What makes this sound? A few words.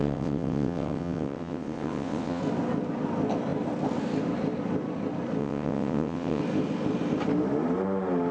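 car engine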